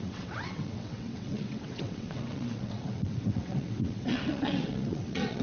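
Clip-on lapel microphone handling noise as it is fastened to a shirt: fabric rustling and rubbing against the mic, with two dull thumps a little past halfway and scratchy scraping near the end.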